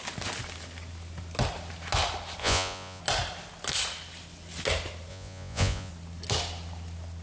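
Axe chopping into the base of a small standing tree: about nine sharp, separate strikes, spaced roughly half a second to a second apart.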